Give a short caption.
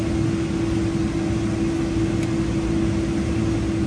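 Jet engine and airflow noise heard inside a Boeing 777-200ER's cabin: a steady rumble with a steady engine drone.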